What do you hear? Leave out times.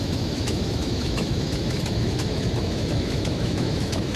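Steady outdoor city-street rumble on a rainy day, with scattered sharp ticks at irregular moments throughout.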